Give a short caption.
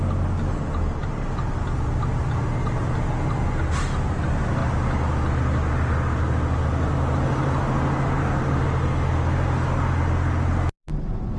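Diesel truck engine heard from inside the cab while driving: a steady low drone that dips briefly and picks up again a few times.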